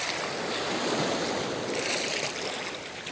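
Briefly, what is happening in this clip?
Steady outdoor noise of wind and water at a calm salt-lake shore.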